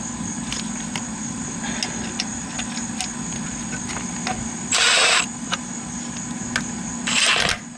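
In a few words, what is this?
impact driver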